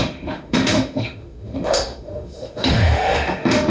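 A threaded water-supply fitting under a toilet tank being cranked tight: a handful of separate sharp clicks and knocks at uneven intervals, with a fuller knock about three seconds in.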